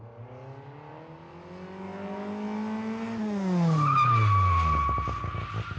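Car engine revving up steadily, then dropping sharply in pitch as a high tyre squeal sets in about three and a half seconds in. It ends in low, chugging engine pulses, like a car accelerating and then skidding to a stop.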